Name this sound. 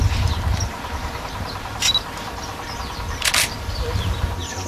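outdoor ambience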